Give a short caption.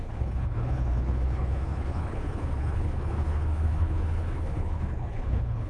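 Diesel engine of a Tata 3118 twelve-wheeler truck running under way, heard from inside the cab, with a steady low drone.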